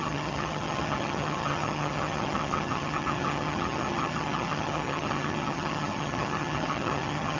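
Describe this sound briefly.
Car engine running steadily in gear with a jacked-up front wheel spinning freely, and a steady noise from the wheel hub where it should be silent, which the owner takes for a worn wheel bearing.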